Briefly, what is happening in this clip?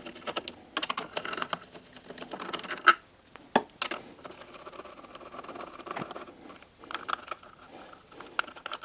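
Metal tools and parts clicking and clinking as the round air filter housings are unbolted from the twin carburettors with a socket driver and lifted off. Irregular sharp clicks, a few of them louder.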